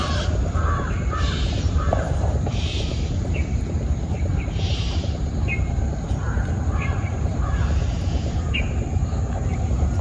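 Crows cawing repeatedly, a call every second or two, with short chirps of smaller birds and a steady low rumble underneath.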